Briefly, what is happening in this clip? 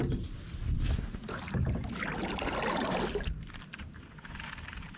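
Knocks, bumps and rustling from handling a largemouth bass and a measuring board aboard a plastic kayak.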